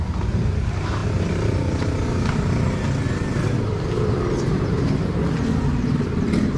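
A motor engine running steadily, with a short rising-and-falling bird call right at the end.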